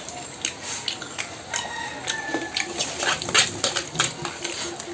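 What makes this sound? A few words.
rooster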